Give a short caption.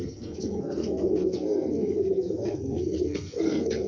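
Domestic pigeons cooing steadily, many calls overlapping into a continuous low burbling chorus.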